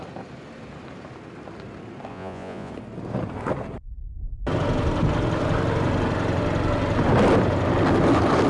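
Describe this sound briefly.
Jeep 4x4 engines running at low speed as the vehicles crawl over rock, with scattered crunches and cracks of tyres on rock and gravel.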